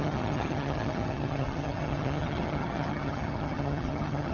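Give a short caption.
Mahindra combine harvester running steadily while cutting and threshing rice, its engine and threshing drum making a continuous machine drone.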